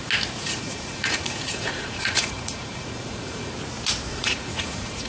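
A few scattered sharp clicks and light taps of a metal Allen wrench and hex screw being turned and handled in a small hardwood block, over faint room noise.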